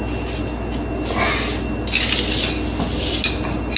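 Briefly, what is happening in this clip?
Scattered light metal clinks and rubbing as a stern drive and its hardware are worked into position, with a steady low hum underneath.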